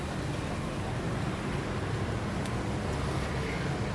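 Steady roadside traffic noise with a low hum, and a faint click about two and a half seconds in.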